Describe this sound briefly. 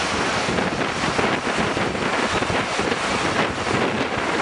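Ocean surf breaking and washing in a steady, loud rush, with wind buffeting the microphone.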